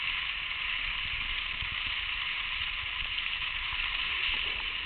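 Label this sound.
skis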